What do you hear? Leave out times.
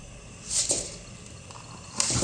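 Kitten scrambling and pawing inside a cardboard box.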